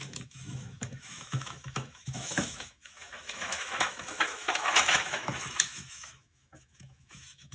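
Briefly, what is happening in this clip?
Origami paper being handled and folded against a cutting mat: irregular rustling and crinkling of the sheets, with sharp clicks and taps as creases are pressed and paper is set down.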